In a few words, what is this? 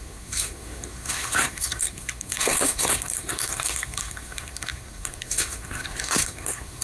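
slime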